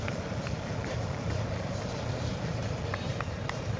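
Steady engine rumble and road noise from the camera motorbike riding just ahead of the racing cyclists, with a few faint clicks.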